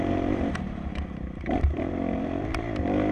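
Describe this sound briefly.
Dirt bike engine revving hard and dropping back again and again as the rider works the throttle and shifts over rough trail.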